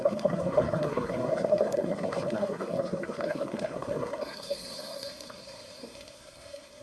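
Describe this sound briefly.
Scuba diver breathing through a regulator underwater.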